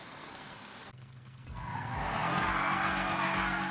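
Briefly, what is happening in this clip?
A motor vehicle's engine running on a steep track.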